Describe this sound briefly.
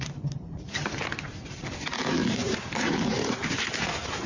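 Close-up handling of cardboard packaging: a few light clicks and taps.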